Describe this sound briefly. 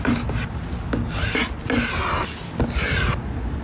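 Long slicing knife sawing through a prime rib roast, rasping through the crisp seasoned crust in several strokes, with a few sharp knocks in between.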